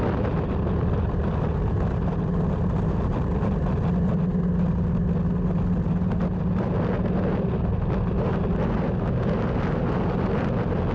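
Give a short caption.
A vehicle driving at speed on an open road, its engine a steady low drone under loud wind buffeting the microphone in a sandstorm.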